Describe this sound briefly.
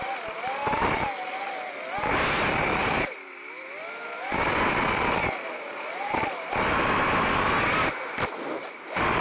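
Brushless motors and propellers of an FPV quadcopter heard through its onboard camera, over a rush of wind: the whine wavers up and down in pitch with the throttle and drops away abruptly several times where the throttle is cut.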